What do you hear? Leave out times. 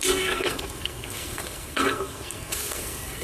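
Metal utensils knocking and scraping against a steel wok while mud crabs fry in it.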